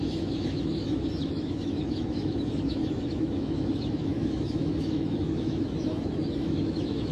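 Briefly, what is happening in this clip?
Hundreds of crossbred chicks peeping in plastic crates.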